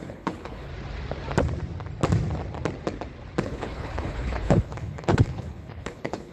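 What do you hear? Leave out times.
Aerial firework shells bursting overhead: a dense, irregular run of bangs and crackling pops over a constant low rumble.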